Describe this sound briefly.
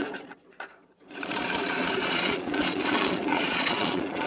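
A wood lathe spinning an oak blank while a turning gouge cuts into it, giving a continuous rough scraping hiss of shavings being peeled off.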